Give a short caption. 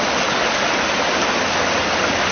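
Steady rush of water running through a beaver dam of piled sticks.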